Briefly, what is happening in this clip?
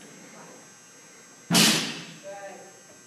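A person's voice calling during a dog agility run.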